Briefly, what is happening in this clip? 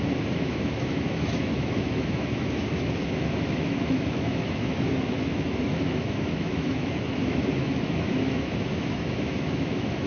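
Corn harvester running steadily as its header cuts and draws in standing dry corn stalks: a loud, continuous machine noise.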